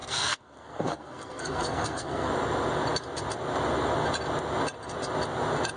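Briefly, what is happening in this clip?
Hands rubbing and scraping as a gasket is pressed and slid into place on a cast steering knuckle's flange.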